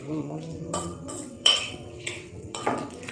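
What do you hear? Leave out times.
A metal fork stirring and beating a wet corned beef and egg filling in a bowl, scraping the sides and striking the rim in several sharp clinks.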